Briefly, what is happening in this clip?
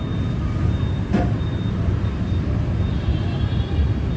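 Steady rumble of city street traffic, mostly motorbikes and cars on wet roads, heard from high above.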